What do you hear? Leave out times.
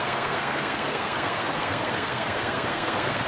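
Flowing forest water rushing steadily: an even, unbroken hiss with no changes over the whole stretch.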